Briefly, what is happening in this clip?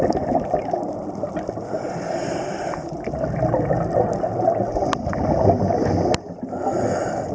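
Scuba diver breathing through a regulator underwater.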